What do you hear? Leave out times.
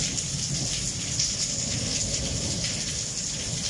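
Heavy rain pouring down, a steady hiss throughout.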